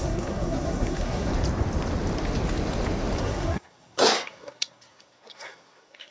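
Wildfire flames roaring with heavy wind noise, loud and steady, which cuts off about four seconds in. A burning house then crackles and pops: one loud short burst just after the cut, then scattered faint snaps.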